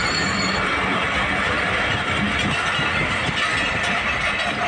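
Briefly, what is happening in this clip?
Passenger express train's coaches rolling past close by as the train pulls out of the station: a steady, loud rumble of steel wheels running on the rails.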